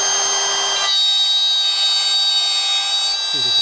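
DeWalt DCW600B 20V brushless compact cordless router running at speed and cutting a groove in plywood along a straight edge: a steady high whine with hiss. The note changes about a second in, then holds steady.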